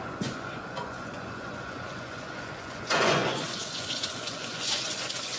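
Flour-dusted chicken pieces hit hot sesame oil in a nonstick frying pan, setting off a sudden loud sizzle about three seconds in. The sizzle keeps going as the pieces are stirred and swells again near the end.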